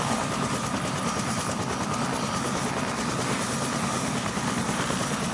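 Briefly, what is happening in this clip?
Steady engine rumble with a faint, steady high whine running over it; no siren is sounding.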